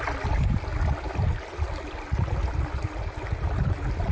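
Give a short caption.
Shallow water flowing and trickling over rocks.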